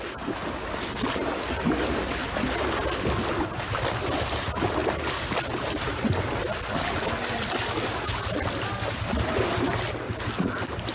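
Floodwater sloshing and splashing irregularly around the legs of someone wading through a flooded street, with a steady rumble of wind on the microphone.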